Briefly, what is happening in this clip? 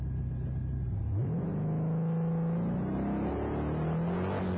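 Twin-turbo LS1 V8 race car engine heard from inside the cockpit.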